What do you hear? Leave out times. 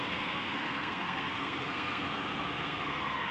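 Tata Hitachi excavator's diesel engine running steadily at a constant pitch.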